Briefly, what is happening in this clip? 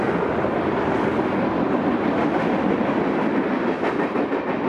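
Freight cars of a passing mixed freight train (tank cars and covered hoppers) rolling by: a steady noise of steel wheels on rail, with scattered clicks.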